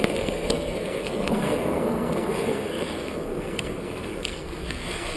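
Wind rushing over a helmet-camera microphone, with the hum of bicycle tyres on pavement, fading gradually as the bike slows. A few faint clicks.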